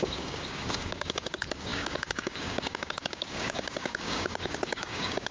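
Hultafors forest axe chopping rapidly into a sweet chestnut mallet handle on a chopping block: a quick run of sharp knocks, about five a second, starting about a second in.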